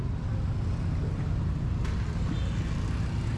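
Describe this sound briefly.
Street traffic ambience: a steady low rumble of passing vehicles.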